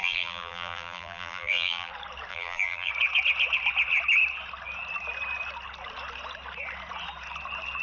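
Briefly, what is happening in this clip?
Orange-headed thrush calling in short warbled phrases and rapid, high-pitched chattering trills, over a steady rush of running water.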